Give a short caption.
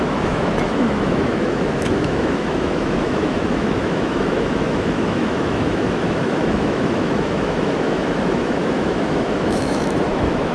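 Steady rush of flowing creek water, with a few faint clicks from a spinning reel being handled and wound.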